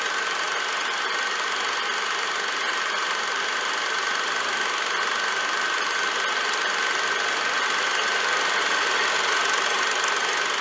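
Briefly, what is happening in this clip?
Film projector running: a steady mechanical whirr with a constant high whine.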